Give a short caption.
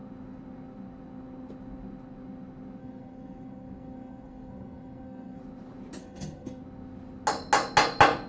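A hammer striking steel tubing: a couple of light taps.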